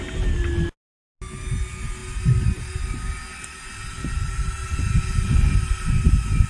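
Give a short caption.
Electric fishing reel's motor whining steadily as it winds in line against a fish on a bent rod, over rumbling wind on the microphone.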